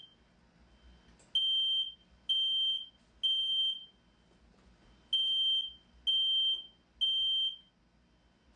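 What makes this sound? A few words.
smoke alarm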